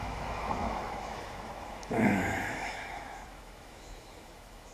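A short breathy sigh-like exhale, falling in pitch, about two seconds in, over a low rumble.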